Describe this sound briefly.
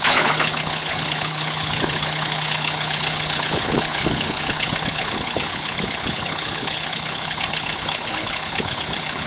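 Case 580C loader backhoe engine running steadily as the front loader lifts and tilts its bucket.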